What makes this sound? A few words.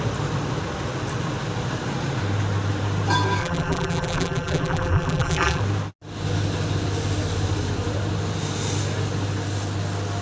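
hum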